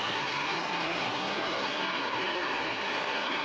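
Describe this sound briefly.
Four Allison T56 turboprop engines of a C-130 Hercules on landing approach.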